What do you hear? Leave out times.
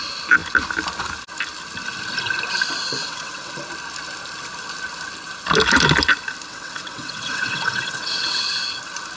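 Underwater sound of scuba breathing.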